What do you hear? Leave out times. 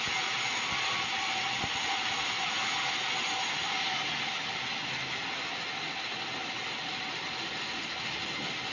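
Sawmill band saw running and ripping a merbau hardwood board: a steady, loud hiss of the blade cutting, with a constant tone underneath.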